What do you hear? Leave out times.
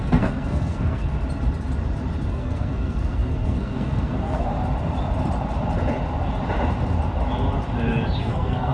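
Electric commuter train running at speed, heard from inside the front car: a steady rumble of wheels on rail with a hum from the traction motors and a few sharp rail clicks.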